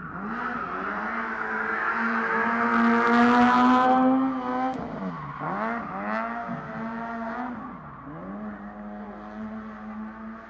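Proton Satria Neo S2000 rally car's two-litre four-cylinder engine held at high revs while drifting on tarmac. The revs drop and climb back about four times, and the tyres squeal loudest about three seconds in.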